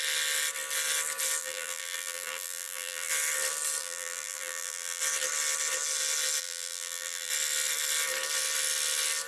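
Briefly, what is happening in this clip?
Scroll saw running and cutting thin wood along a paper pattern: a steady motor hum with the fast rasp of the reciprocating blade.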